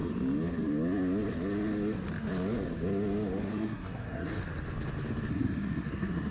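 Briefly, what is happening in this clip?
Yamaha YZ250 two-stroke dirt bike engine revving up and down repeatedly as the rider works the throttle on a sandy downhill trail, with wind noise over the microphone.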